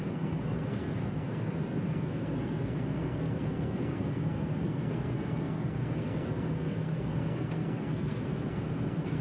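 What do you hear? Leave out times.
Onboard running sound of a JR Central KiHa 75 diesel railcar: the diesel engine's steady drone under wheel and rail noise.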